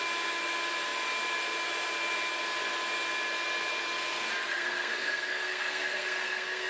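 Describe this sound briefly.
Vacuum motor of a vacuum-forming table running steadily with a whine, drawing a heated plastic sheet down over a window plug.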